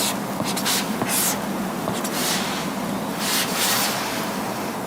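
Stylus drawing strokes on an iPad screen: a handful of short, scratchy swishes, one for each pen stroke, over a faint steady hum.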